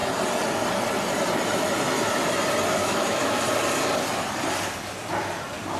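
Fish fillets sizzling in oil on a hot flat-top griddle, a dense steady crackle that eases off a little near the end.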